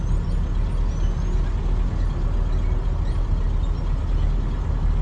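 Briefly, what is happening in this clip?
Caterpillar 3406B diesel of a cabover Peterbilt truck running steadily, a continuous low drone with no change in engine speed.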